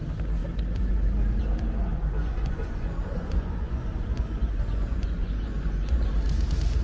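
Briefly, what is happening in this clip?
Car engines running on the track course in the distance over a steady low rumble.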